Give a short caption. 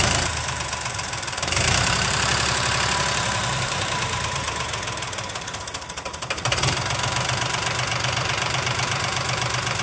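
Farmtrac 30 tractor's diesel engine running steadily while it pulls a spring-tine cultivator through the soil.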